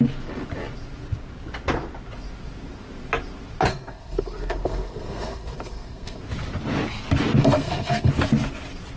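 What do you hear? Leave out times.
Handling noise from a rigid headphone presentation box and its contents: scattered sharp knocks and taps.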